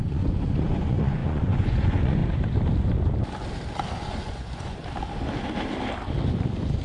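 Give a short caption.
Wind buffeting the camera microphone while skiing downhill, a loud, even rumble, with skis hissing over packed snow.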